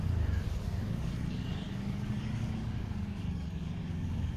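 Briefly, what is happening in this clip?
Street traffic.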